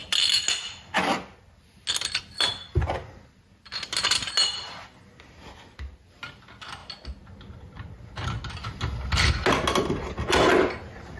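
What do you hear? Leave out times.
Metal tools and engine parts clinking and clattering in several short bursts with ringing, separated by quiet gaps.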